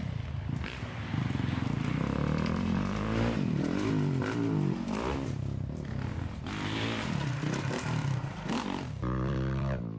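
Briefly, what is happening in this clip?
Dirt bike engine revving up and down on the track, its pitch climbing and falling with each throttle change.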